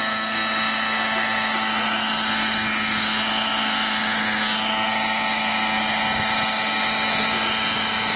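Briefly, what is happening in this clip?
Radio-controlled model aircraft engines. A stunt biplane's engine rises and falls in pitch as it manoeuvres.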